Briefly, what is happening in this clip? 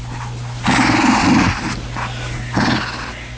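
Shih Tzu puppy growling in a string of short, low growls while it mouths a blanket and is played with by hand.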